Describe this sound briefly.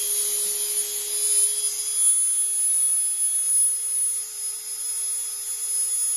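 A couple of light clicks.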